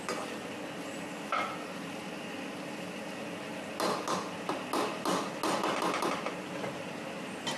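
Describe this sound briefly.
Spatula knocking and scraping against a non-stick frying pan while stirring vegetables. There are a couple of single taps.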